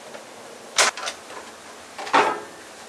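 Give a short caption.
Scattered light taps, knocks and clatter of vegetables and clear plastic food containers being handled on a kitchen counter.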